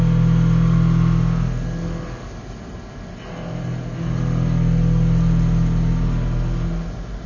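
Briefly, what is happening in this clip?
Haas VF-6 vertical machining center's spindle and cutter milling a part clamped in a vise.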